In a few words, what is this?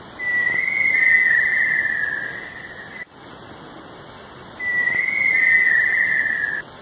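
tinamou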